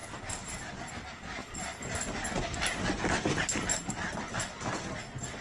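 Boston terriers playing rough, with short dog noises over a quick, irregular run of clicks and taps.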